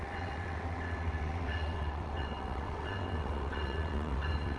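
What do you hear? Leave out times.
MBTA commuter rail train pulling into a station platform over a steady low rumble.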